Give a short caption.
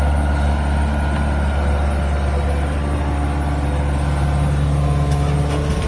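Diesel engine of a Kubota DC-105X tracked combine harvester running steadily as the machine drives on its tracks.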